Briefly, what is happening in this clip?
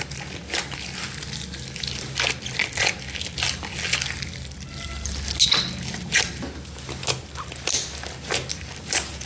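Hands squishing and kneading clear slime packed with small beads and plastic pieces: irregular sticky clicks, pops and crackles, with a few louder snaps.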